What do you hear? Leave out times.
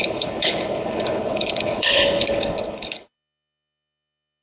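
Scattered light clicks and clinks of climbing hardware, such as hooks and carabiners, on a steel lattice tower.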